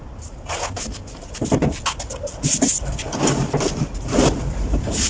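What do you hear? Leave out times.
Wood being shifted and knocked on a plywood panel.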